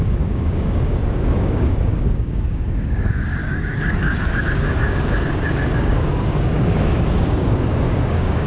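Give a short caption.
Onboard sound of a rental racing kart at speed: its engine running hard with heavy wind buffeting on the microphone.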